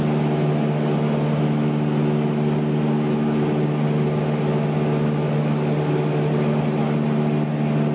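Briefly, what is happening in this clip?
A light aircraft's piston engine and propeller running steadily at an unchanging pitch, heard from inside the cabin in flight.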